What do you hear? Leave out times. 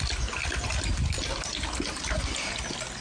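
Dogs eating meaty bones and bone broth: irregular wet lapping, chewing and small clicks.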